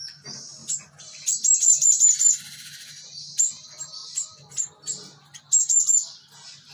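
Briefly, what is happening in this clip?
Cinereous tit calling: high, thin chirps and several quick rattling runs of repeated notes.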